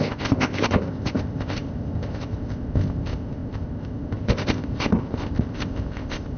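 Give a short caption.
Basketball bouncing on an outdoor hard court.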